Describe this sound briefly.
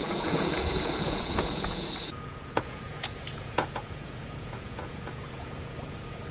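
A soft-plastic Ribbit toad lure being reeled across the water's surface, churning up light splashes and spatters, with scattered small clicks.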